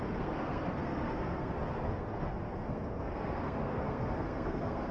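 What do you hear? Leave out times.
Airflow from a paraglider's flight buffeting a selfie-stick action camera's microphone.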